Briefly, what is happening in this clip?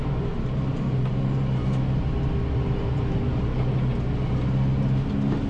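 Kubota M7060 tractor's diesel engine running steadily.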